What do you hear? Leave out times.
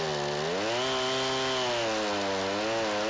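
Stihl two-stroke chainsaw with a 20-inch bar cutting down through a box elder burl.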